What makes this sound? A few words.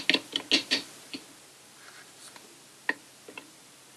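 spoon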